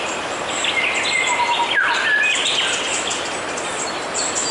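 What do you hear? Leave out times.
Natural bush ambience with birds calling.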